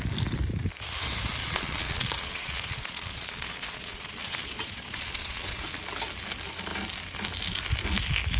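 Coconut-rice batter sizzling in the wells of a hot cast-iron khanom krok pan, with light scrapes and clicks of a metal spoon lifting the cakes out. The sizzle gets louder about a second in.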